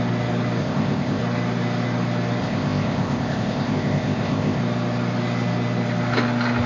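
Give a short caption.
An old South Bend metal lathe running under power with a steady hum while it takes a light 0.002-inch threading pass on a square thread.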